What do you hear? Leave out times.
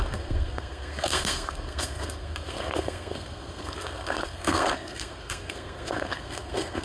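Footsteps of a person walking through wet, brushy swamp undergrowth.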